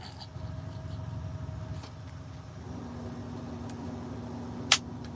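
Truck engine running, heard from inside the cab as a steady low rumble with a faint hum that drops to a lower pitch about two and a half seconds in. A single short click near the end.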